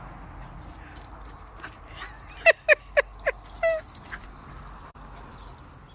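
Small dog yipping: about five quick, high yips in a burst a little past halfway, over quiet outdoor background noise.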